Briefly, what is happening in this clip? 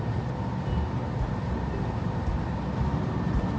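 Heavy machinery engine running steadily: a dense, unbroken engine noise with a faint steady whine above it.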